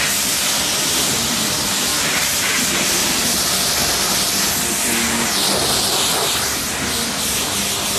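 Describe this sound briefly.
Gusty wind blowing across the microphone, a loud hiss that swells several times.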